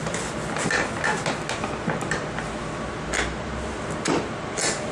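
Plastic chuck collar of a Nishigaki drill-sharpener's bit holder turned by hand to clamp the drill bit: a string of light, irregular clicks, about nine in all.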